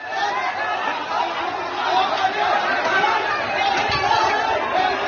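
A crowd of many voices talking over one another, loud and continuous.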